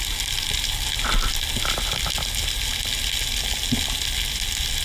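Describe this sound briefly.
Underwater ambience: a steady crackling hiss of many tiny clicks.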